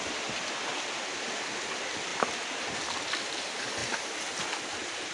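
Steady rush of flowing water, with a single light click about halfway through.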